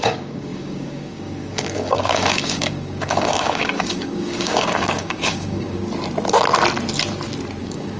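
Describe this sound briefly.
Hands squishing and poking a large mass of mixed slime and putty, giving short, irregular sticky squelching bursts.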